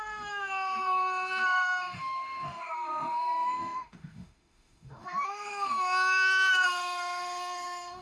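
A cat yowling twice, two long drawn-out calls of about four seconds each with a short break between them. It is a warning yowl at another cat in a face-off.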